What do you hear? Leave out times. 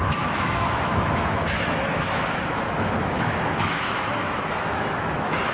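Ice hockey play at rink level: skates carving and scraping the ice.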